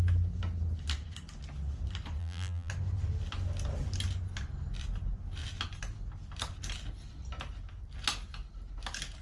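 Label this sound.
hand tools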